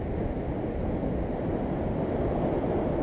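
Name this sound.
wind and surf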